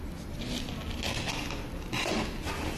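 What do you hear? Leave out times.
Handling noise from plastic helmet intercom units being picked up and turned over in the hands: a series of scrapes and rustles.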